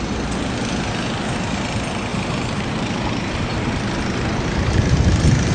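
Wind rushing across the microphone on a boat under way, a steady noise that turns louder and gustier in the last second or two.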